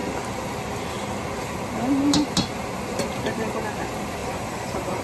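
A spatula stirring vegetables in a stainless-steel pan, then two sharp knocks on the pan about two seconds in and a lighter one just after, as the spatula is tapped off and set down. A steady hiss from the cooking pan runs underneath.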